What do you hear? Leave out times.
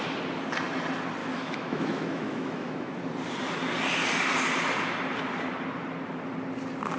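Hockey skate blades carving and scraping on ice in several long hisses that swell and fade, with a few sharp clacks of stick and puck, over a faint steady low hum.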